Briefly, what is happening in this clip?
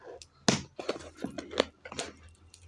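A cardboard parcel sealed with packing tape being torn open by hand, a string of short, irregular rips and scrapes of tape and cardboard.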